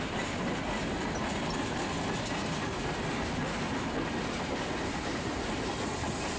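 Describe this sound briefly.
Cars of a long CSX manifest freight train rolling steadily past, steel wheels running over the rails in a continuous loud clatter.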